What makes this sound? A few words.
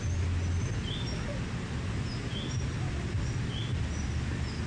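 bird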